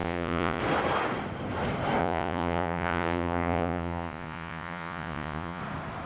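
Airliner jet engine noise, a loud steady rush as the plane passes, dropping off about four seconds in.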